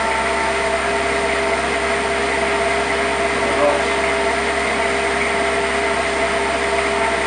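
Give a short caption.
Indoor turbo trainer whirring as the rear tyre of a Trigon road bike spins on its roller under pedalling.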